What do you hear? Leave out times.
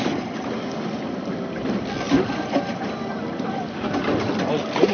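Outboard motor running, with water and wind noise on the open deck of a boat, under indistinct voices of the crew.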